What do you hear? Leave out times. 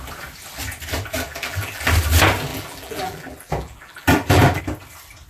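Water splashing at a kitchen sink, with irregular knocks and clatters of things being handled in it.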